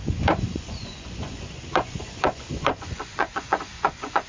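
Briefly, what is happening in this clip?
Heavy cleaver chopping button mushrooms on a wooden cutting board.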